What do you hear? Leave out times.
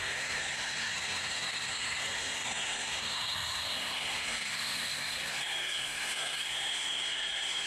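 Cordless drill spinning a 60-grit flap sander wheel inside the catalyst bore of an exhaust manifold, sanding off leftover fiberglass wrap: a steady high motor whine over a constant abrasive rasp.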